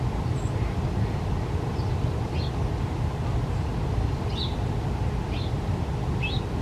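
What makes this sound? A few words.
songbird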